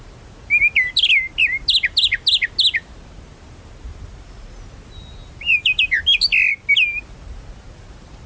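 Tropical mockingbird singing: two phrases of quick, sharp, varied notes, each lasting about two seconds, a few seconds apart, over a steady background hiss.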